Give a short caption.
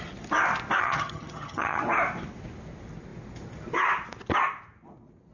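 A dog barking in play, about five short barks in quick pairs.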